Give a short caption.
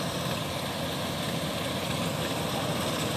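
Kubota DC-105X combine harvester running while it cuts and threshes rice: a steady diesel engine and machinery drone that grows gradually louder as it comes closer.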